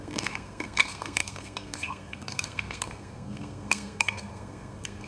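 Spoon scraping ginger, garlic and green chilli paste out of a mixer jar into a glass bowl: a string of sharp clinks and taps, loudest about a second in and again near four seconds in.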